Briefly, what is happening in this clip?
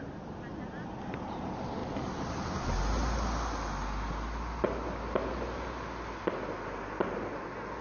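Distant fireworks shells bursting.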